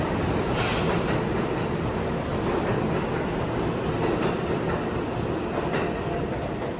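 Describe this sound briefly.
New York City subway train running on the IRT Eastern Parkway Line through an underground station.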